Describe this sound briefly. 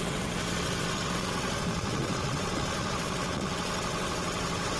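Diesel engine of a 1989 John Deere 410C backhoe loader running steadily. Its pitch steps up and down several times as the backhoe boom and loader are worked.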